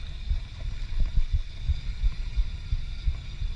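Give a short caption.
YT Capra mountain bike rolling over a dirt trail: a constant run of low thuds and rattles as the bike bumps over the ground, over a steady hiss.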